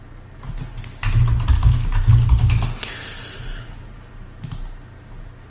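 Typing on a computer keyboard while logging in, with a run of keystrokes from about half a second in to about two and a half seconds in, then a few quieter scattered taps.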